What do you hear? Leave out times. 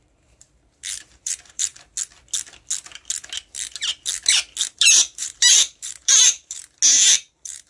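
Rapid short clicks and squeaks from a socket wrench turning a tight cam cap bolt out of a Kawasaki Z1100 cylinder head.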